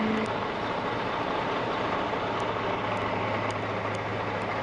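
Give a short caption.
Steady engine rumble of heavy recovery trucks running, with street noise.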